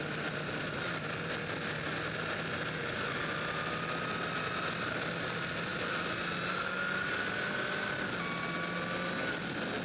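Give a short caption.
Motorcycle engine running at road speed under a steady rush of wind and road noise. The engine note falls and rises again a few times as the throttle is eased and opened through the curves.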